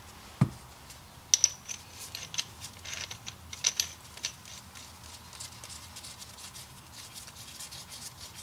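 A metric 22 x 1.5 tap being turned by hand through a steel wheel nut to chase its hammer-damaged threads: a dull knock about half a second in, then irregular metal-on-metal clicks and scraping that settle into a fainter steady rasp.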